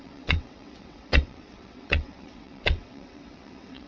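Filled silicone mold of Resincrete knocked down on the work surface, four sharp thuds about one every 0.8 s, to bring trapped air bubbles up out of the fresh mix.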